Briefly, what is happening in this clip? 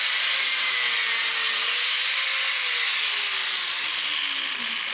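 Electric angle grinder grinding a rusty steel car frame rail down to bare metal, ready for welding roll-cage tabs.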